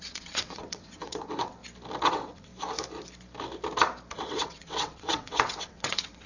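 A red chalk pastel stick scraped against a paper plate to shave off coloring powder: a quick, uneven run of short scratching strokes, with one louder stroke near the end.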